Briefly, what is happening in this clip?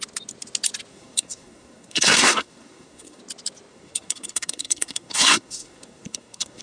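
Scissors trimming away excess appliqué fabric beside a just-stitched tack-down line on a hooped embroidery block, a series of irregular short snips and cuts.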